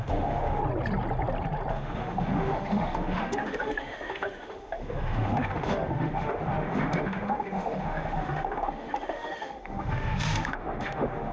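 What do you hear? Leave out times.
Underwater bubbling and rushing water, loud and continuous.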